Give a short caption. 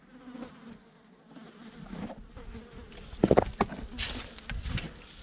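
A flying insect buzzing.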